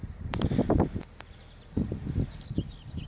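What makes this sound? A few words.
wind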